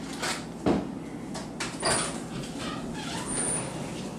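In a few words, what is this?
ramekins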